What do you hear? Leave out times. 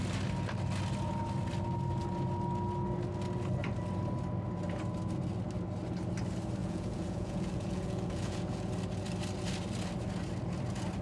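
ICE 3 high-speed electric train running and gathering speed, heard from inside the passenger car: a steady rumble of wheels on rail.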